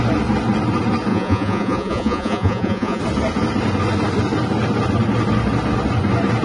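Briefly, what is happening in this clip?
Electric chip-slicing machine running steadily: its 180-watt motor and rotating cutter give an even mechanical hum and whir as it slices tubers into thin chips.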